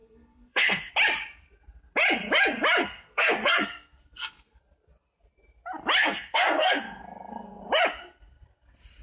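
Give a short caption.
A small Pekingese dog barking repeatedly in short volleys of two to five barks, with pauses between them.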